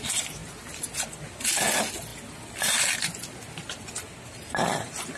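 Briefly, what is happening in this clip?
Stone pestle and plastic spatula tossing and scraping vegetables in peanut sauce around a stone mortar: a few short wet scrapes and squishes.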